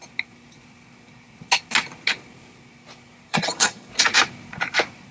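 Spark plug clicking and scraping against the cylinder head of an Ohlsson and Rice Drillgine's small engine as it is set into the plug hole and threaded in by hand. There are a few sharp metal clicks about two seconds in, then a quicker cluster of clicks near the end.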